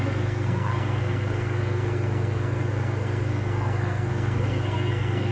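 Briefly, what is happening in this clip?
Steady low background hum with no speech.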